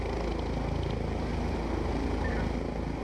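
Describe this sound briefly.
Helicopter hovering low and descending to land, its rotor beating in a fast, steady rhythm with the engine running under it.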